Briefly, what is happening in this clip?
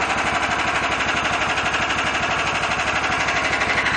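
Homemade go-kart's single-cylinder engine running steadily at idle, an even stream of firing pulses, with an exhaust note the builder finds weak.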